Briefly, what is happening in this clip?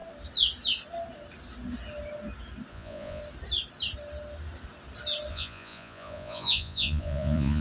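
Birds calling.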